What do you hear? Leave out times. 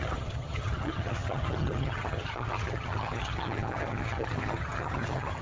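Water sloshing and splashing in a shallow muddy canal as people wade and grope for fish by hand, in an irregular outdoor wash of sound.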